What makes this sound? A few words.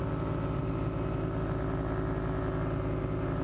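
aircraft engine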